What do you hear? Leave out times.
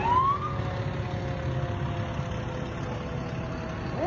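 Passing fire engine sirens over a low engine rumble. Two short rising whoops come early.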